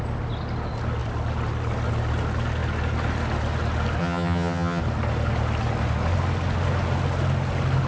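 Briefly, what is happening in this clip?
Water rushing and churning through the sluices of a river lock.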